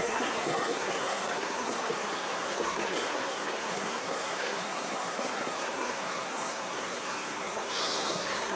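Fast-moving river water rushing steadily through a choppy riffle.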